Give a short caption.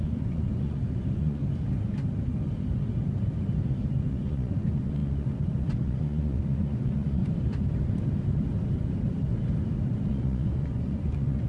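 Steady low rumble of engine and airflow noise inside an Airbus A330-300's cabin on descent, heard from a window seat over the wing.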